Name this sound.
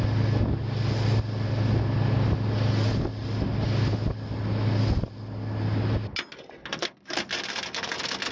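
outboard motor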